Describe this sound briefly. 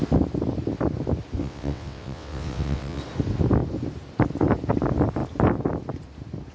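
Wind buffeting the phone's microphone.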